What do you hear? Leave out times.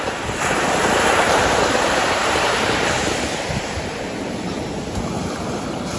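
Small ocean waves breaking and washing up a sandy beach, with wind buffeting the microphone.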